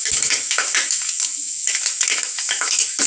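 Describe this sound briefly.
Mustard seeds and urad dal spluttering in hot oil in a steel kadai.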